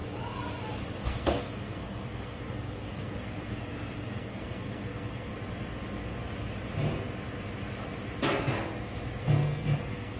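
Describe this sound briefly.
Steady low mechanical hum from running machinery.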